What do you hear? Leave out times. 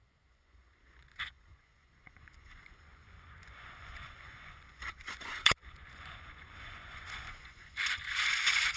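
Snowboard sliding through deep powder snow.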